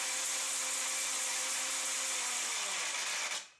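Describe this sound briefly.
Philips HL7699 750-watt mixer grinder running steadily, grinding dry coconut pieces in its steel jar.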